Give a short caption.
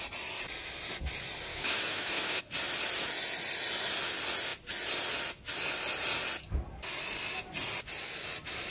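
Spray paint hissing in long bursts with many short breaks as the spraying stops and starts.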